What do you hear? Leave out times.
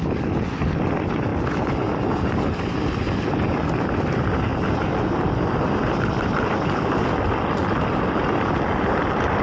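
Wind buffeting the microphone of a camera mounted on a mountain bike, mixed with the tyres rolling over a gravel trail.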